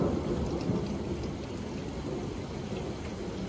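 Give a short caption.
Steady rain falling on a wooden deck and lawn.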